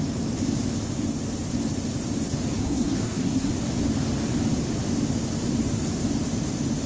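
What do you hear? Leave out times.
Steady, unbroken machinery drone with a low hum from a running belt conveyor.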